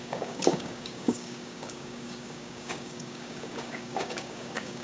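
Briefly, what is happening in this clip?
A person biting and chewing fried fast food: faint, scattered small crunches and wet mouth clicks. A faint steady hum runs underneath.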